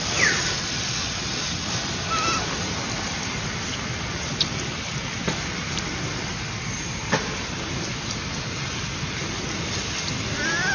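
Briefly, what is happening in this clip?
Outdoor ambience: a steady hiss, with a few short high chirps or squeaks and scattered light clicks and rustles.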